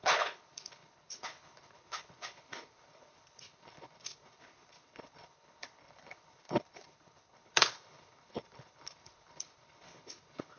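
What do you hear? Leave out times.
Scattered sharp clicks and taps of small metal hand tools, precision screwdriver bits and drivers being picked up and set down on a work surface.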